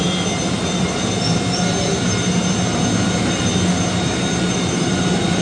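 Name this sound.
motor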